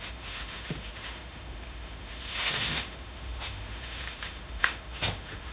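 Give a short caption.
Handling noise as a wireless knee massager is fitted onto a knee: scattered light clicks and taps of plastic and rustling of cloth.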